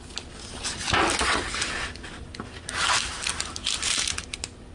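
Paper sheets and small plastic bags rustling and crinkling as they are handled. The loudest rustle, with a soft thump, comes about a second in, and shorter rustles and light clicks follow near three and four seconds.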